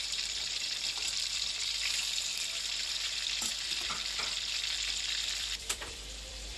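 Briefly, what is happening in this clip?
Tuna chunks sizzling steadily as they fry in hot oil in a wok.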